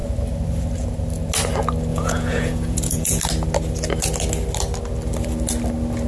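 Duct tape being bitten and torn with the teeth and wrapped around a plastic lighter: scattered short crackles and tearing sounds, the loudest about one and a half seconds in, with a cluster of them around three seconds in.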